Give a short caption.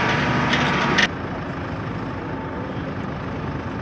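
Aircraft tow tractor's engine running.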